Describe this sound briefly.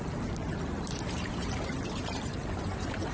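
Water washing and lapping at a shoreline: a steady wash with scattered light clicks and splashes.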